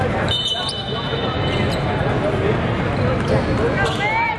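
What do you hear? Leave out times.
Indoor volleyball in a large hall.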